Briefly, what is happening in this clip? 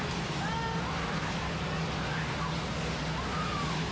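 Steady rumbling wash of pool water around a camera held at the surface, with a few faint voices calling out in the background.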